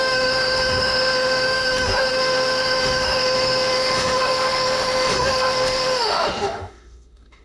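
Electric stand mixer running at low speed with a steady motor whine, beating egg and vanilla into creamed butter and sugar. About six and a half seconds in it is switched off and the whine slides down in pitch and dies away.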